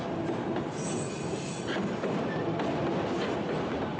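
Freight train of autorack cars rolling past close by: a steady rumble of steel wheels on the rails, with a high wheel squeal about a second in.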